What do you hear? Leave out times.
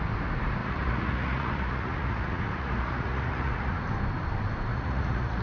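Steady low rumble of downtown city traffic and background hum.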